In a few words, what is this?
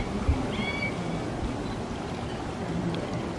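bird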